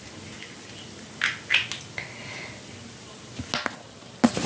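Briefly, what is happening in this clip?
Close handling noise of a taped plastic surprise egg being worked open.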